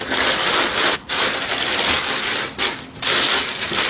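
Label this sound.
packaging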